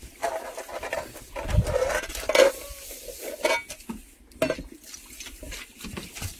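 Irregular clinks and knocks of metal bowls and pans, with wheat grain being stirred by hand in a wide metal pan roasting over a wood fire.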